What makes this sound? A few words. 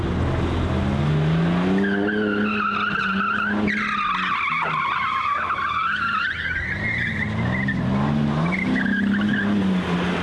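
car engine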